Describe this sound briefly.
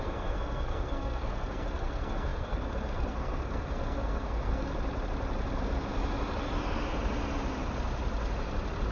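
A Honda NXR 160 Bros single-cylinder motorcycle engine idling steadily while the bike waits at a junction, with surrounding city traffic running.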